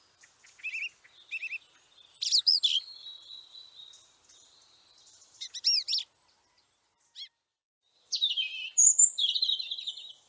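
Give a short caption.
Songbirds singing and chirping in scattered bursts.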